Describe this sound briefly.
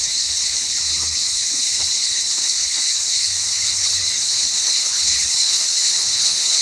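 Steady high-pitched chorus of cicadas in the trees, one even unbroken drone.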